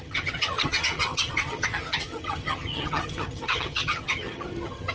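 A flock of chickens, including silkies and bantams, clucking while feeding on bare ground. There are many short sharp calls or pecks, busiest at the start and again a little before the end, over a faint steady hum.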